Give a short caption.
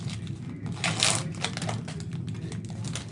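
Cardboard trading cards being flipped and slid through a stack by hand: a quick, irregular run of light clicks and rustles.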